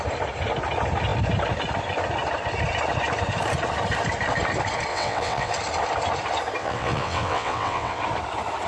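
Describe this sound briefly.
Talyllyn Railway No 7 'Tom Rolt', a narrow-gauge steam locomotive, hauling its train of carriages along the valley at a distance: a steady running noise of locomotive and wheels on the track, with irregular low rumbles.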